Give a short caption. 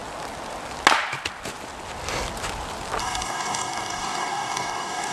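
Small axe splitting a firewood log on a chopping block.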